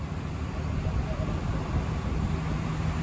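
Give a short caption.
Hino AK1J bus's diesel engine running at speed, heard from inside the cabin, under a steady wash of road and heavy-rain noise.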